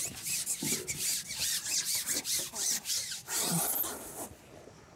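Carbon fishing pole being handled and shipped out: a quick run of rubbing, rasping strokes that stops about four and a half seconds in.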